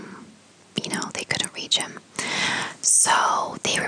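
A woman whispering close to the microphone, with a brief pause near the start before the whispered words go on.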